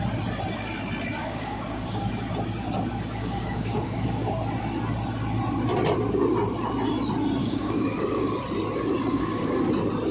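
Punni grain cruiser, a tractor-mounted thresher driven by a Mahindra Novo 755 diesel tractor, running steadily: a constant engine hum under the noisy rush of the threshing drum. The sound grows fuller about six seconds in.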